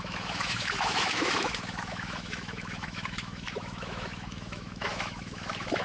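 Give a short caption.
Shallow ditch water splashing and trickling as fish are caught by hand.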